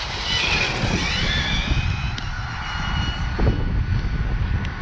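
Onboard sound of a HoBao Hyper 10SC electric RC short-course truck running at speed on wet tarmac: the electric motor and pinion gearing whine high, shifting pitch in the first second or so and then holding steady, over a heavy low rumble of wind and tyres on the onboard microphone.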